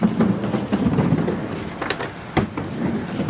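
Skateboard wheels rolling on a mini ramp, a steady rumble, broken by several sharp clacks of the board hitting the ramp, the loudest about two seconds in.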